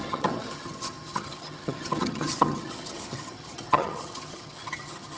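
Snowmobile drive belt being worked around the clutches by hand: faint rubbing and a few light metallic clicks, the sharpest about four seconds in, as the driven clutch sheaves close back together and the belt seats.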